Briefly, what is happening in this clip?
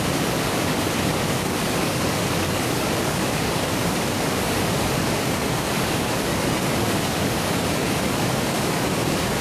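Tall mountain waterfall plunging onto rocks: a loud, steady rush of falling water.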